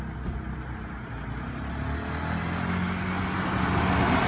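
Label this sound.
road vehicle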